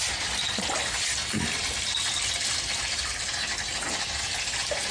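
Water splashing in a plastic tub as a puppy is washed by hand, with a few short splashes in the first two seconds over a steady hiss of water.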